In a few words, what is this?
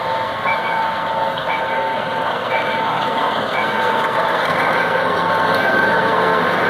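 crossing signal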